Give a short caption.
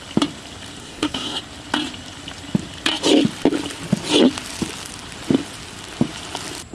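Sliced onions and curry leaves sizzling in hot oil in a large iron kadai, with a long perforated metal ladle scraping and stirring against the pan in irregular strokes.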